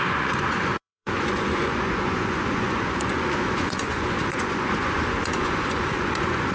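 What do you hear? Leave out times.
Field hockey stick tapping the ball in sharp clicks while dribbling.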